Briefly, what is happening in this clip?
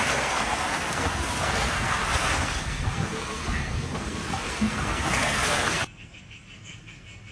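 Wind buffeting the microphone on a moving open safari jeep, with the vehicle's low rumble beneath.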